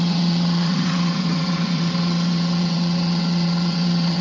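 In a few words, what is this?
cut-off tool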